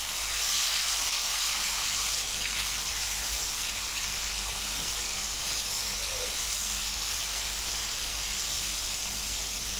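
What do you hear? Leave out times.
Onions frying in hot oil in a nonstick pan, a steady sizzle with a few clicks of the spatula against the pan.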